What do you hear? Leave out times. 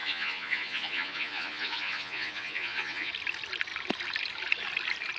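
Small shallow stream trickling over rocks and stones, a steady babble of water.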